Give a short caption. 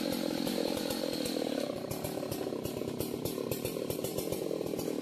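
Husqvarna 3120 XP, a big single-cylinder two-stroke chainsaw, running under load as it cuts through a thick rain-tree (trembesi) log. Its engine note wavers up and down as the bar bites.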